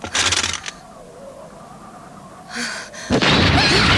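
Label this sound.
collapse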